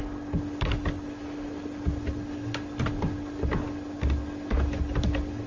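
Computer keyboard being typed on: irregular key clicks, a few a second, with pauses between them. A faint steady electrical hum runs underneath.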